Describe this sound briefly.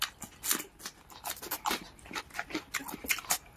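Close-up chewing of cooked beef on the bone: wet smacking and many small irregular mouth clicks, with occasional gnawing at the meat.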